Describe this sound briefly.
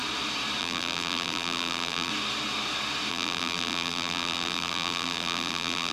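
Cincinnati tool and cutter grinder switched on.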